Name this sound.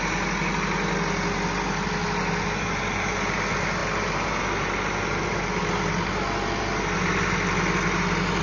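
tractor engine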